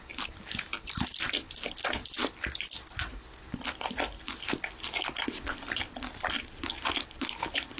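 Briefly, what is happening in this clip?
Close-miked chewing of boneless sweet-spicy sauced fried chicken, with many sharp crunches.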